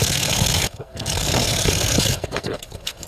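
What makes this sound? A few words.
hacksaw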